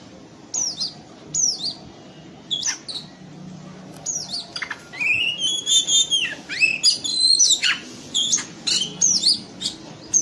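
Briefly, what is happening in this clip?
Caged Oriental magpie-robin (kacer) singing: varied phrases of sharp whistled notes, many sliding down in pitch, given in loud runs with short pauses between them.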